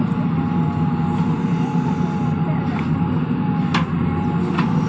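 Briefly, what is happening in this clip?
Diesel engines of a JCB 3DX backhoe loader and a tractor running steadily, with a thin steady whine over the rumble.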